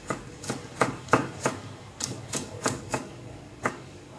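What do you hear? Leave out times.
Cleaver mincing garlic on a thick wooden chopping block.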